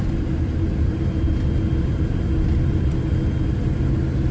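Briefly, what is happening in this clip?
Steady low rumble inside the cabin of a Boeing 787-8 on the ground, its GEnx-1B engines at low power while it taxis.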